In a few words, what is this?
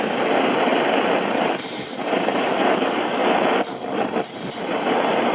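blowtorch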